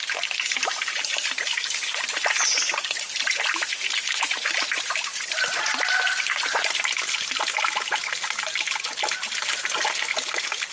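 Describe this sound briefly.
Water trickling and pouring steadily into a small pond.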